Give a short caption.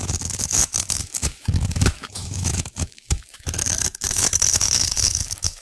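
Snap-off knife blade shaving thin curls off a block of black soap in repeated crisp scraping strokes.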